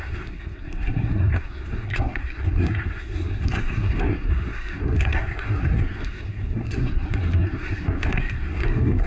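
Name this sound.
kayak paddle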